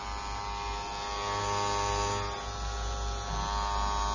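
Ubeator cordless hair clipper switched on and running: a steady, even buzz from its blade motor, a bit noisy.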